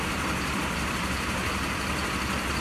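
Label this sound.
fire engine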